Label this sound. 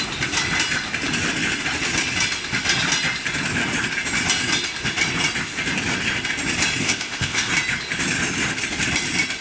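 passenger train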